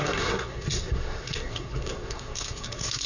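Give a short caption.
Foil trading-card pack handled and torn open, crinkling.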